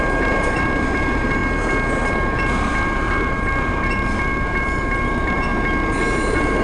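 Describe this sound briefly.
Freight train of double-stack container well cars rolling past: a steady rumble and clatter of wheels on rail, with brief high wheel squeals now and then. A steady high ringing tone runs over it.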